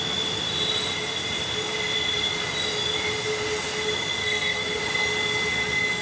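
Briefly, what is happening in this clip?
Steel wheels of long Norfolk Southern freight trains, loaded coal hoppers and intermodal flatcars, squealing against the rails as they round the tight curve: several high, steady squealing tones held over the continuous rumble of the rolling cars.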